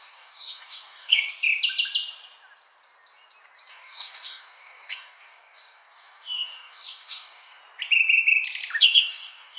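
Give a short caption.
Nightingale singing.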